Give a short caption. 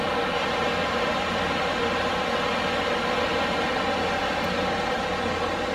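Shipboard machinery running steadily: a loud, constant hum and drone that does not change.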